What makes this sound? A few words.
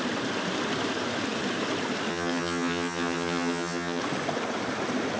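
stream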